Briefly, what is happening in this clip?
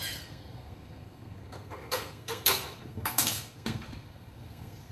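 Clinks and knocks of metal kitchenware as an aluminium Pigeon pressure cooker's lid is fitted and closed and the cooker is set on a gas stove.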